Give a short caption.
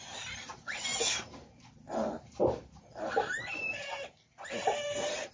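Three-day-old piglet squealing in repeated shrill bursts while held and restrained for an iron injection.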